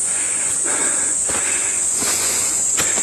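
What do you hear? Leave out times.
A hiker walking on a forest trail.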